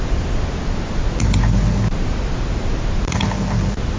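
Computer mouse clicking in two quick clusters, about one and a half seconds in and again about three and a half seconds in, over a faint low hum.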